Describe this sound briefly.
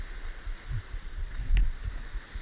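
Surf washing and rushing over a shallow coral-reef shoreline in a steady wash of water. A few sharp clicks and knocks cut through it.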